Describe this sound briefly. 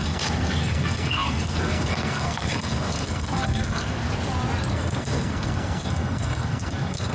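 A small dog making a few short, high whines, among scattered light clicks.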